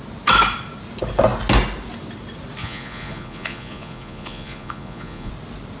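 A glass mixing bowl knocking against the kitchen countertop three times in quick succession, then faint handling clicks as sticky dough is scraped out of it onto the counter.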